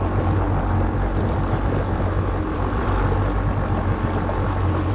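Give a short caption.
Kawasaki SX-R 1500 stand-up jet ski's four-cylinder four-stroke engine running steadily underway, with water rush and wind buffeting the microphone.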